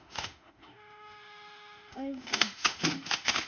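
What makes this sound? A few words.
toy blaster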